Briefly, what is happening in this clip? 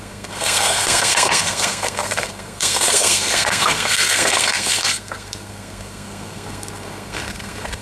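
Crinkling and rustling of a plastic model kit's parts and its paper instruction booklet being handled and leafed through, with sharp clicks, in several bouts with short pauses.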